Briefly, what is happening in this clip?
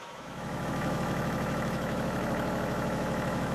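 Kubota L3010 HST compact tractor's three-cylinder diesel engine running steadily.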